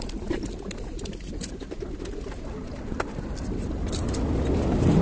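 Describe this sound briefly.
Fingers mixing rice and curry on a steel plate.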